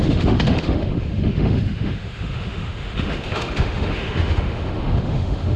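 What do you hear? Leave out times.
Mountain bike riding downhill on a packed-dirt trail: tyres rumbling over the ground with frequent small rattles and knocks from the bike over bumps, and wind noise buffeting the microphone.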